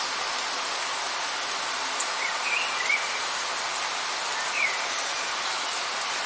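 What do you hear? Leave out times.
Light rain falling in a steady, even hiss.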